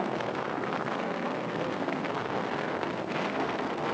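Steady rush of wind buffeting the microphone at the bow of a moving sightseeing boat, with the wash of water along the hull beneath it.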